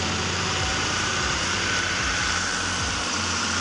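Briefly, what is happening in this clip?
Caterpillar 320D excavator's diesel engine running steadily close by.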